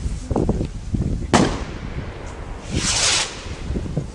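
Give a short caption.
Two Lesli Spyder 20 firework rockets.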